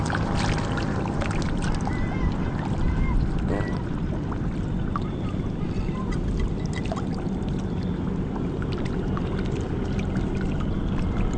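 Catfish thrashing in shallow muddy water: steady splashing and trickling with sharp slaps here and there. The sound cuts out for a moment near the end.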